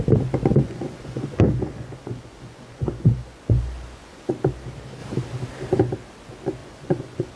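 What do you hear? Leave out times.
Small screwdriver setting and turning the screws that close an airsoft gun's metal gearbox shell: light metal clicks and taps scattered irregularly, a few sharper knocks among them.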